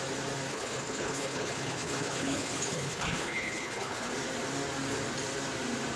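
Bicycle spinning on indoor training rollers: a steady whirring hum of the tyres on the roller drums, with one sharp click a little over two and a half seconds in.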